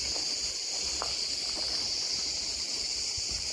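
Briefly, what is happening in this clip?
Steady, high-pitched chorus of insects running without a break.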